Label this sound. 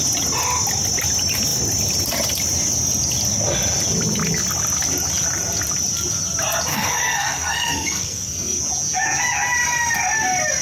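rooster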